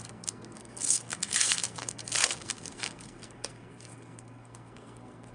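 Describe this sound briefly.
Foil trading card packs being torn open and crinkled, in several bursts of crackling and tearing, with quieter stretches of cards being handled in between.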